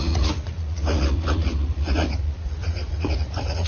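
Pilot Custom 823 fountain pen with a broad nib writing on Endless Regalia paper: faint, short scratches of the nib, stroke after stroke, across the page.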